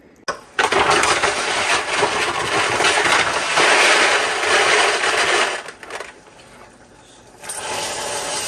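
Dry jasmine rice poured out of its plastic bag into a measuring cup, a dense rattling rustle lasting about five seconds, then after a short pause the rice poured from the cup into a pot of water, more softly.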